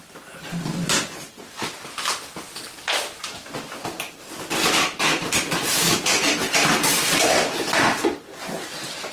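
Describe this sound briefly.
Large cardboard box being handled and opened: cardboard scraping and rubbing, with a run of knocks and several louder thumps as it is laid down on a wooden floor and its lid flap is pulled open.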